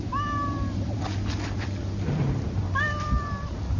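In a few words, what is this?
cat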